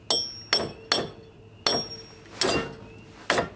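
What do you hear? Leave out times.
Metal tapping on the steel front wheel hub and stud: about nine sharp, ringing clinks at uneven intervals.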